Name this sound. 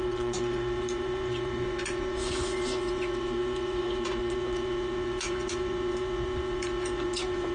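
cutlery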